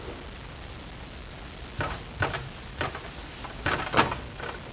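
A metal spoon working oil from a small steel bowl onto a paratha in a nonstick pan. It makes a handful of short knocks and scrapes in the second half, the loudest about four seconds in.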